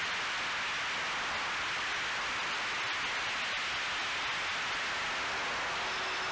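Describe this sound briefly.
Steady, loud rush of airflow and propeller noise picked up by a camera in the cockpit of a flying radio-controlled OV-10A Bronco model.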